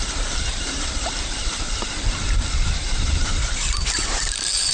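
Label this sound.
fishing reel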